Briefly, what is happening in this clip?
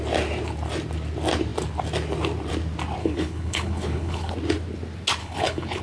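Close-up crunching and chewing of raw bitter gourd: irregular sharp crunches as the firm, bumpy flesh is bitten and chewed, continuing throughout.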